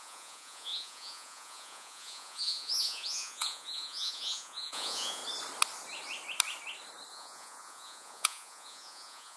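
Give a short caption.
Japanese paradise flycatcher singing from the canopy: a burst of high whistled notes that ends in a quick run of repeated lower notes.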